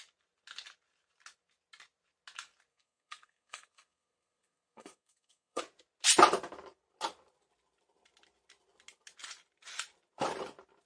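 Plastic clicks and rattles of Beyblade tops being handled and fitted to a launcher, then a loud launch about six seconds in as a top is fired into the plastic stadium. A few more clicks follow, and two more sharp knocks and clatters near the end.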